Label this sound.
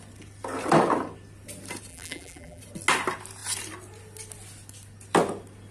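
pot stand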